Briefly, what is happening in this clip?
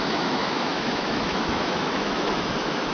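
Shallow rocky stream rushing steadily over stones.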